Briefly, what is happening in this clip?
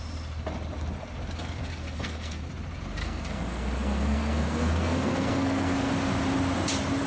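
Diesel engine of an automated side-loader garbage truck running steadily while its arm lifts and tips curbside carts.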